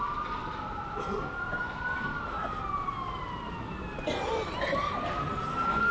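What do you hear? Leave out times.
Emergency vehicle siren in a slow wail.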